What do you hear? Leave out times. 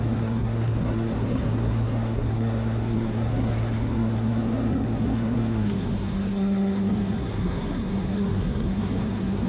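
Electric motor and propeller of a HobbyZone Super Cub RC plane running through the flight, heard from an onboard camera with rushing air noise over it. The steady hum and its high whine step in pitch with throttle changes.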